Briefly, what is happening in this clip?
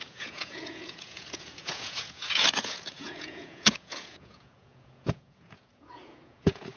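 Steel shovel blade being driven down into clay soil.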